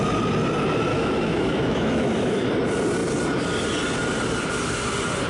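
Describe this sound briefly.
New York City Subway R179 train accelerating out of a station along the platform.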